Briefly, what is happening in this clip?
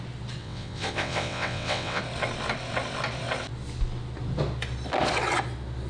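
Keurig 2.0 single-serve coffee maker running: a steady low hum.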